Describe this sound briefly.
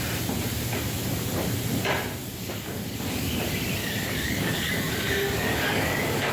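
Automatic tunnel car wash running: a steady hiss of water spray and cloth washers over a low hum of motors and the conveyor.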